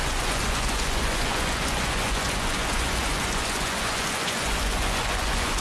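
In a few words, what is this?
rain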